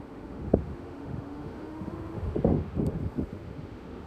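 Wind buffeting the microphone, with a faint steady hum in the first half, one sharp knock a little under a second in, and a cluster of low bumps near the end.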